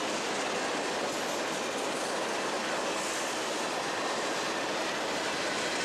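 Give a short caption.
Cars of a long mixed freight train rolling past, with steel wheels running steadily over the rails.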